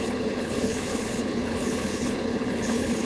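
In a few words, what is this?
airbrush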